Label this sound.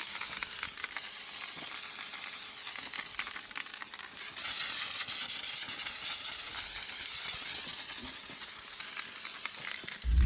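spray can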